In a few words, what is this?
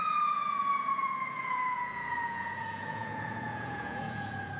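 siren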